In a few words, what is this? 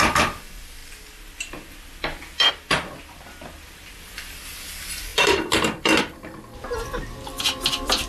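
cooking utensils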